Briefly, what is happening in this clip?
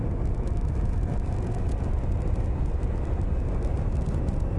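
Motorcycle riding at speed: heavy low wind noise on the microphone, with the engine running underneath, its pitch drifting slowly up and down with the throttle.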